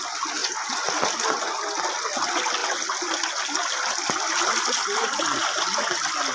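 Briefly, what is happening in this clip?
Muddy floodwater rushing through a flooded lane and around sandbags, a loud, steady rush of water.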